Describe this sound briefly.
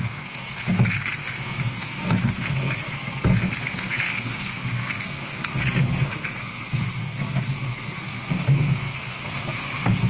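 Water rushing and splashing along the hull of a J/24 sailboat running downwind at about 7 knots, with frequent irregular low thuds.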